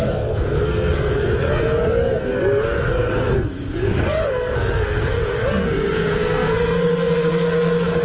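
Quadcopter drone's brushless motors whining, the pitch swinging up and down with throttle changes, then settling into a steady hum from about five and a half seconds in.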